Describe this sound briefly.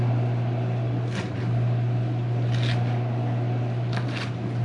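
Chef's knife cutting raw triggerfish fillet on a plastic cutting board: about six separate knife taps on the board.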